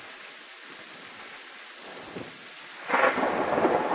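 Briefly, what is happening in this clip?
Steady rain with repeated rolls of thunder, several loud rumbles rising out of the rain and dying away.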